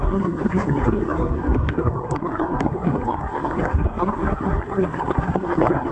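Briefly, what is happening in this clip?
Muffled underwater rush and rumble of moving river water with some gurgling, heard with the camera submerged so the higher sounds are dulled.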